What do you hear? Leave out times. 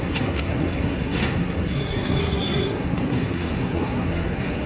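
Railway station platform ambience.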